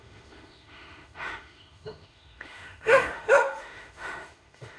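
Dog barking: two sharp barks in quick succession about three seconds in, with a few fainter short sounds before and after.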